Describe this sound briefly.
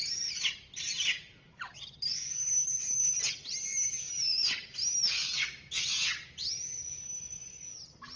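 Baby long-tailed macaque crying: a string of shrill, high squeals that rise and fall in pitch.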